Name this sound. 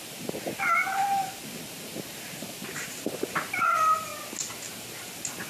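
cat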